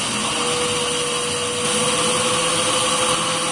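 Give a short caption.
Handheld angle grinder with a cut-off wheel cutting through steel go-kart frame tubing: a loud, continuous whine over a harsh grinding hiss, wavering slightly in pitch.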